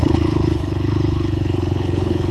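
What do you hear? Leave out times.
Honda dirt bike engine running under way, heard from on the bike, its revs rising and falling with the throttle.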